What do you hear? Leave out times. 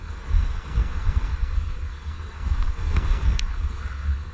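Wind buffeting a GoPro camera's microphone with a heavy low rumble, mixed with the rattle of a downhill mountain bike's tyres and frame over a rough dirt trail, with occasional sharp knocks over bumps.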